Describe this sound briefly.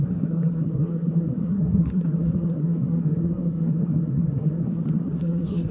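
Light, scattered clicks and ticks of a small screwdriver, screws and parts being handled on a small FPV drone frame, over a steady low hum.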